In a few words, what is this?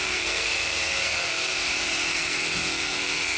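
hair clipper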